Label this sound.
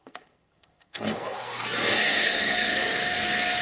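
table saw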